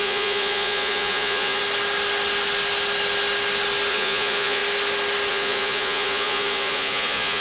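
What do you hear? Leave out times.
A table-mounted router and a shop vacuum running together, a loud steady whine, while a cedar shaft is fed through the router's dowel-making jig and rounded into an arrow shaft.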